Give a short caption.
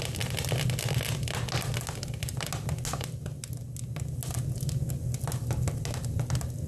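Hinoki cypress wood burning, crackling with frequent irregular sharp pops over a steady hiss.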